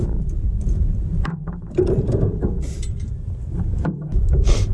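Pipe wrench turning a threaded galvanized steel gas pipe fitting: metal clicks and scrapes over a steady low rumble, with a louder scrape near the end.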